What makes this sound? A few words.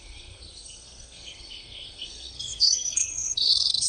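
bird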